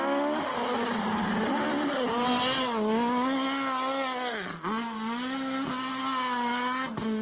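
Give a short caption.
Rally car engine revving hard, its pitch repeatedly climbing and dropping back with throttle and gear changes.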